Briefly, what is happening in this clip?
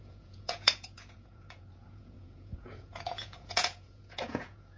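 Utensils clinking and knocking on a ceramic plate of chopped raw chicken, in irregular short taps with gaps between them, over a faint steady hum.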